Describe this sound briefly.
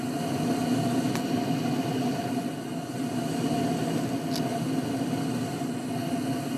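York gas furnace running with its burners lit.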